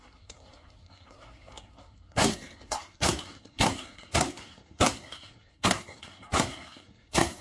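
A string of nine gunshots, sharp cracks starting about two seconds in and coming roughly every half to three-quarters of a second.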